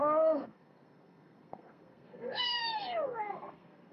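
Two meows: a short one at the start, then a longer one about two and a half seconds in that rises and then falls in pitch.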